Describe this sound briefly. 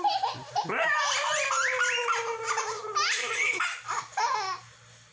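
A toddler laughing and giggling in repeated bursts of belly laughs.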